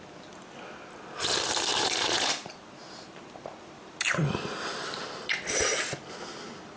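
A person slurping instant ramen noodles and broth from a bowl: one long slurp about one and a half seconds in, then two shorter slurps in quick succession a little later.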